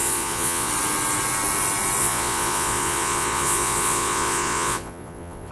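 Benchtop ultrasonic cleaning bath running: a loud, steady, high-pitched buzzing hiss from the tank that cuts off suddenly about five seconds in.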